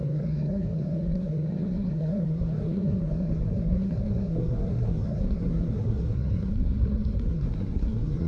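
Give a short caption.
2016 Yamaha MT-07's 689 cc parallel-twin engine through a Yoshimura exhaust, running under way.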